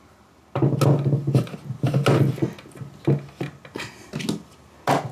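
A stainless steel mixer-grinder jar knocking and clattering as it is set down onto its plastic motor base and locked into place, with its lid fitted: a string of sharp knocks and scrapes starting about a second in.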